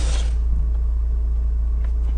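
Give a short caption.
Hand handling plastic interior trim.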